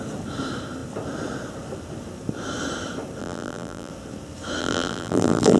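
Soft, slow breaths, about four of them, close to the microphone, with a short louder rustle near the end.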